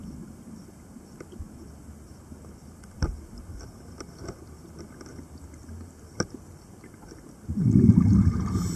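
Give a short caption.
Scuba diver breathing underwater through a regulator.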